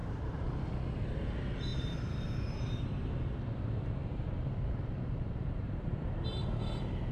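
Steady low rumble of a scooter ride through town traffic: the bike's small engine, tyres and wind, with other motorbikes and cars around. A thin high tone sounds for about a second, about one and a half seconds in, and a few short high beeps come near the end.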